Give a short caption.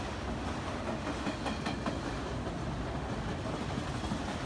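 Empty autorack freight cars rolling past close by.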